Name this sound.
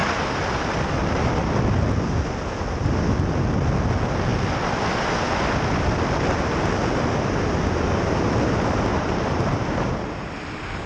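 wind noise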